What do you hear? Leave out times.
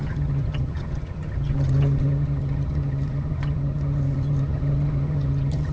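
Jeep engine running as it drives along a rough dirt trail, the engine note rising and falling a few times with the throttle.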